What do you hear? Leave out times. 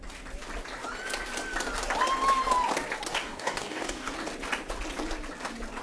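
Audience clapping in an auditorium.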